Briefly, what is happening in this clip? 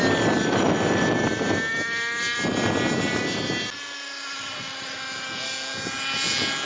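Radio-controlled model helicopter flying overhead, its engine and rotor whine rising and falling in pitch as it manoeuvres. Gusts of wind buffet the microphone again and again.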